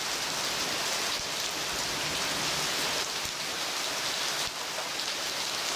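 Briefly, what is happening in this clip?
Heavy thunderstorm downpour: a dense, steady hiss of rain falling on leaves and the ground, with low rumbles of thunder now and then.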